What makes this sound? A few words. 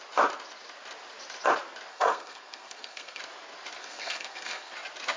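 wood chopping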